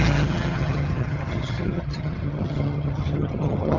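A heavy truck passing close by: a low engine and tyre rumble, loudest at the start and fading over the next couple of seconds.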